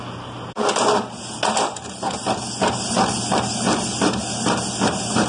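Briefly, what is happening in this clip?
Canon MX920-series inkjet printer printing a page: a couple of sharp clicks as it starts.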